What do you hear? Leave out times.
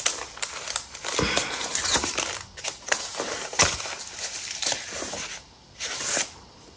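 Pages of a handmade paper junk journal being turned and handled: irregular paper rustling and soft flaps.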